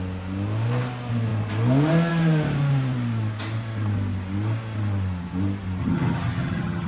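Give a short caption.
Mazda3 Skyactiv four-cylinder engine through an aftermarket ProDrager exhaust with only the tips replaced, idling and revved in a series of short throttle blips.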